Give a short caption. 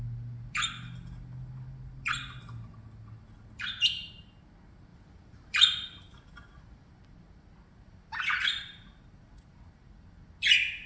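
Budgerigars calling.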